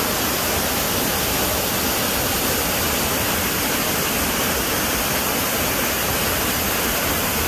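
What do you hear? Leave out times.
Waterfall.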